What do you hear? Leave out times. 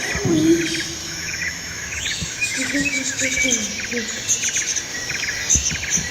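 Forest nature ambience: a steady high insect drone and regular pulsing chirps, with birds giving repeated short falling calls.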